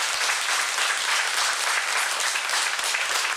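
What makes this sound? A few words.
applause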